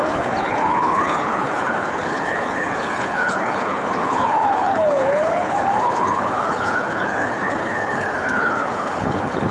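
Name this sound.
siren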